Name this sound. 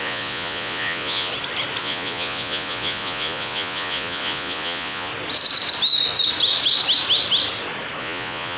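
flycatcher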